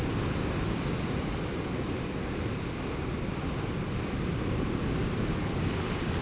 Novigrad, Croatia - roaring sea
blue, dark night, white seahorses riding ...